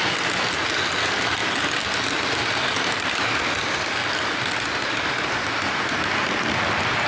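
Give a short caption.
Model freight train rolling past on the layout track: a steady rushing clatter of wheels on rails.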